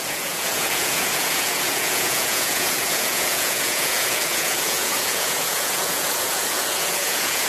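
Artificial rock waterfall pouring into a stream: a steady rush of falling and running water.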